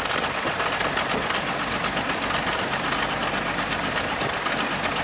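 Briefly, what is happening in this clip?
Engine of a Caterpillar D8 crawler bulldozer running steadily, during a start from its pony starting engine.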